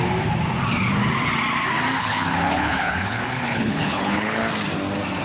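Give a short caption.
Drift cars sliding through a corner: engines revving up and down at high revs over continuous tyre squeal.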